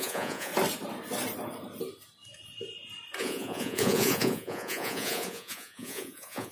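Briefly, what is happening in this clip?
Hands fitting wires onto the terminals of an electric geyser's thermostat and heating element: rustling wire handling with scattered sharp clicks and small metallic clinks.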